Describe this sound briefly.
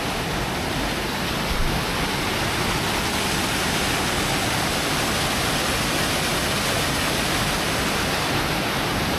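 Small waterfall splashing into a rocky pool and running stream.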